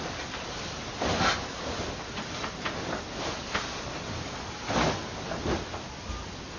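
Fabric rustling and swishing as a patchwork quilt top is handled and spread over a blanket by hand, with two louder swishes, about a second in and about four and a half seconds in.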